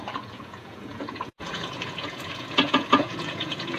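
A spoon stirring spinach and potatoes in a watery masala in an aluminium pot: wet sloshing and bubbling, with the spoon knocking and scraping against the pot again and again.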